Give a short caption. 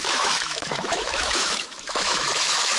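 Lake water splashing and pouring as a plucked chicken is rinsed.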